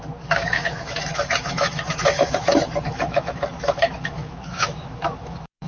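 Himalayan salt being dispensed from a plastic container over a pan of vegetables: a run of quick, irregular clicks and rattles that stops near the end.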